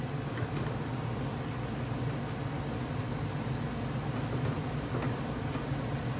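A steady mechanical hum and hiss runs throughout, with a few faint light clicks of a silicone spatula against a frying pan as a saucy chicken stew is stirred.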